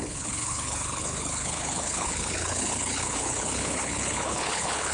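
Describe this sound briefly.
A vehicle moving along a road: steady engine and road rumble with a thin whine that wavers and climbs in pitch, and a few brief knocks.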